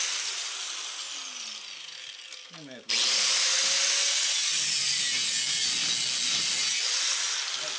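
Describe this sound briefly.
Angle grinder with a cut-off wheel cutting into a small fan motor's steel housing. It makes three cuts.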